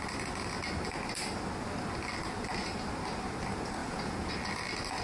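Scattered light clicks and crackles from a thin plastic bottle and a hot glue gun being handled as the bottle is glued down onto a sheet. The sharpest click comes about one and a half seconds in.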